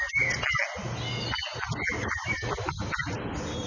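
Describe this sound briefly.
Woodland birds singing: short chirps and whistles over a low background hum, with the sound cutting out in several brief gaps.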